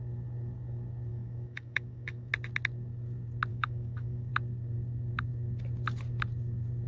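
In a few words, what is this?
keyboard typing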